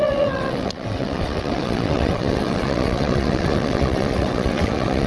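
Ocean surf breaking on the beach with wind buffeting the microphone: a loud, steady noise, heaviest in the low end.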